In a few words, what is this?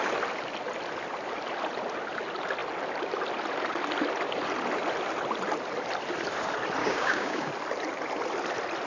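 river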